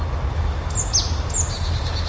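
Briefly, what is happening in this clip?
A small songbird sings several times: high, thin phrases that slide down in pitch, some ending in a quick trill.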